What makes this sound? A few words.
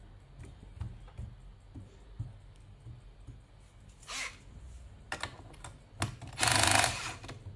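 electric screwdriver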